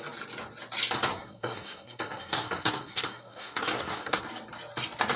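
Metal spoon stirring and scraping sugar around the bottom of an aluminium pudding pan on a gas burner, in quick irregular strokes, as the sugar melts into caramel syrup.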